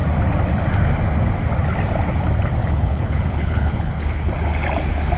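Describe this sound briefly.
Steady low rumble of wind on the microphone, with a faint outdoor hiss.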